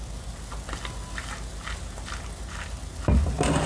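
A few faint clicks of ice cubes against a stemmed glass as gin is sipped, then a single loud thud about three seconds in as the glass is set down, followed by a short breathy rustle.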